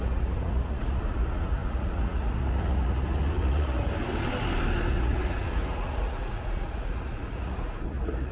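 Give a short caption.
Elizabeth Line Class 345 electric train running.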